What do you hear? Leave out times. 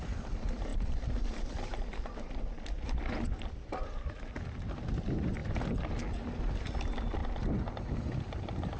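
Mountain bike riding fast down a dirt trail: wind buffeting the microphone, and the tyres and frame rattling and knocking over bumps and roots.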